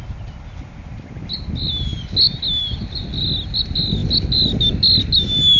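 Wind rumbling on the microphone, with a run of short, high-pitched whistled chirps starting about one and a half seconds in, several of them gliding downward in pitch.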